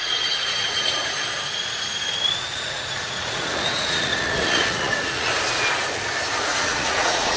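Mitsubishi F-2 fighter's single F110 turbofan on landing approach: a high jet whine that slowly drops in pitch as the jet passes, over a roar that grows louder toward the end as it comes down to the runway.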